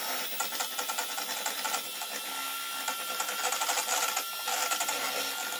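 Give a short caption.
Electric hand whisk switched on and running steadily with a steady whine, beating egg yolk while oil is added to emulsify it into mayonnaise.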